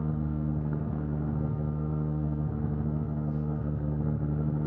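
Wag-Aero light aircraft's piston engine and propeller running steadily at low taxi power, heard from inside the cockpit.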